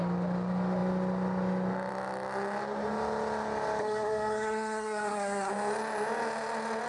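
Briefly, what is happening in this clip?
Dodge Ram dually's Cummins inline-six turbo-diesel under full load pulling a weight-transfer sled.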